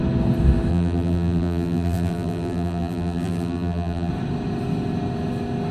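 The steady hum and rumble of a Hong Kong Light Rail tram heard from inside the car as it runs. A steady whine joins the hum about one and a half seconds in.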